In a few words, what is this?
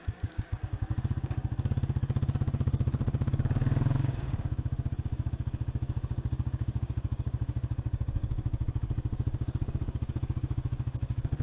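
motorcycle engine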